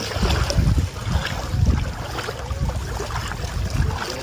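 Wind buffeting the microphone in uneven gusts, with water sloshing and splashing around legs wading through shallow seawater.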